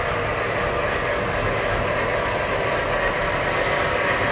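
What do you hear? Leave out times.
O scale model train (an MTH RS-3 diesel locomotive with a long string of freight cars) running on MTH ScaleTrax track: a steady rumble of wheels rolling on the rails, with a faint motor hum.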